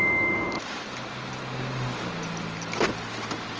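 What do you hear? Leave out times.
Steady road and engine noise inside a moving car's cabin.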